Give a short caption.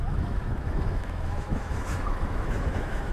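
Wind buffeting the microphone on a moving motorcycle: a dense, steady rumble.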